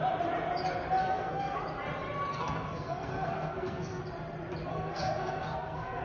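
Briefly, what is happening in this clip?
A basketball being dribbled on a hardwood gym court in a large, echoing hall, with background voices and a steady low hum underneath.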